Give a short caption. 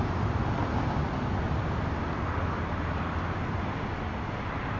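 A car accelerating away.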